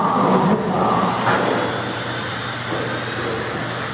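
Several 1/16-scale Traxxas electric RC race cars running on a carpet track, their motors and gears whining as they rise and fall with the throttle over a steady low hum.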